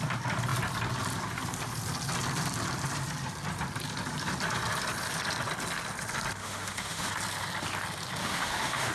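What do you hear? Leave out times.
Harp cases on wheeled carts rolling over snowy, gritty pavement, with footsteps in snow.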